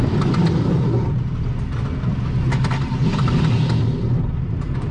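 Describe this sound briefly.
Pax family roller coaster train rolling out of the station and climbing the lift hill: a steady low rumble with scattered sharp clacks from the track and train. The rumble carries on steadily as the train nears the top and moves along the track.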